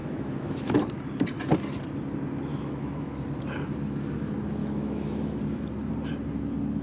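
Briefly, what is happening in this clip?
A hooked redfish being played out beside a kayak.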